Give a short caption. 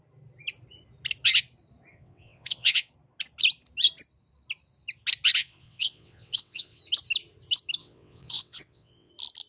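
Long-tailed shrike (cendet) singing.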